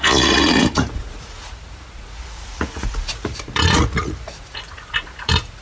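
Plastic fluid bottle with a threaded nozzle being squeezed to pump ATF into an NP231 transfer case's fill hole. A loud sputtering squelch starts about a third of a second in and lasts about half a second, followed by a few shorter squelches and clicks.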